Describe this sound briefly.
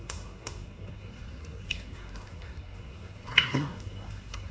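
A few light clicks and knocks.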